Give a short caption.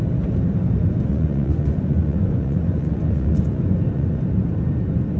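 Loud, steady low rumble of an airliner's engines and airflow heard from inside the passenger cabin.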